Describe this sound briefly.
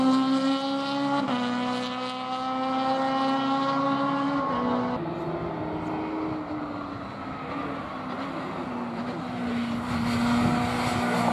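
Race-prepared hatchback's engine at high revs on track. Its pitch rises through each gear and drops sharply at the upshifts, several times over. The sound fades briefly as the car moves away and swells again as it comes closer.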